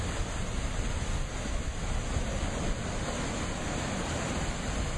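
Ocean surf breaking over rocks and pouring into a churning rock pool: a loud, steady rush of water with a deep rumble beneath it.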